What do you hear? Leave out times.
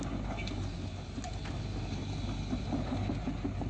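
An engine running steadily with a low hum and a pulsing drone.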